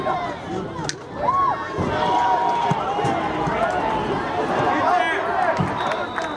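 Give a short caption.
Football stadium crowd.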